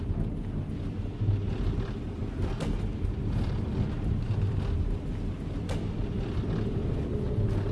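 Steady low rumble of a car driving, heard from inside the cabin: engine and road noise. A few sharp clicks cut through it, roughly every three seconds.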